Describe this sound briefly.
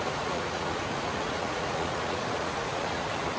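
Shallow rocky mountain stream running over stones and small riffles: a steady, even rush of water.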